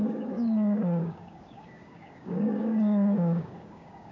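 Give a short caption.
Male lion roaring.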